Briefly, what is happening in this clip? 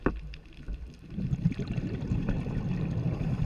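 Scuba diver breathing through a regulator, heard underwater.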